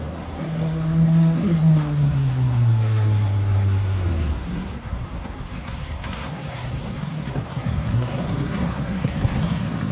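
Johnson GT 10 two-stroke outboard running at speed, then throttled back: its pitch falls over about two seconds as the boat comes off the plane, settling to a low, uneven running note near the end. Wind on the microphone and water splashing fill the middle.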